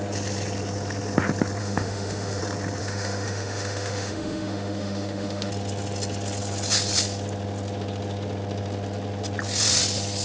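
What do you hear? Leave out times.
A steady low electrical hum with its overtones, broken by several short noisy bursts.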